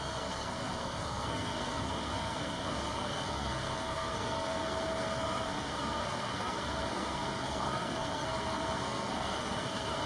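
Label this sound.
truck engine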